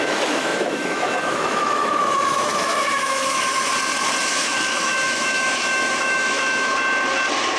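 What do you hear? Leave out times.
Long freight train of double-stack container cars and autoracks rolling past.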